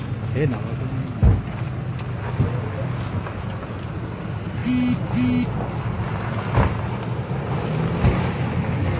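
A car engine idling with a low, steady hum under the voices of a small crowd of men. A sharp knock sounds about a second in, and two short beeps come about half a second apart near the middle.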